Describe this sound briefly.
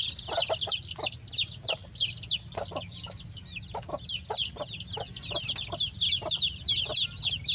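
Chickens: a dense, continuous high-pitched chirping with scattered lower clucks.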